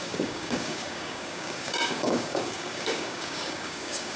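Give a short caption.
Light taps and soft knocks of hands laying a rolled dough log onto a floured plate. The taps are scattered.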